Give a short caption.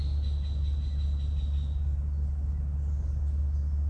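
Outdoor ambience of a steady low rumble, with a few faint high bird calls now and then.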